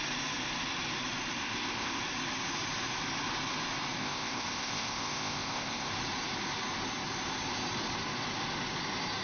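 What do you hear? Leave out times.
Twin jet engines of an Airbus A330 at takeoff power: a steady rushing jet noise with a high whine.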